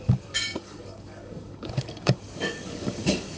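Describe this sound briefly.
Irregular light knocks and clicks, about ten of them.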